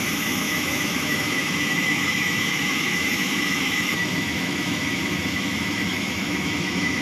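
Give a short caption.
Horizontal band sawmill running and sawing lengthwise through a squared log, a steady mechanical noise with a constant high singing tone.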